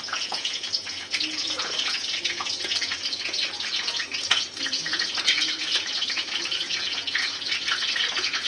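Bay leaf, cloves, black pepper, cardamom and green chillies sizzling in hot oil in a kadai: a steady hiss with many small crackling pops.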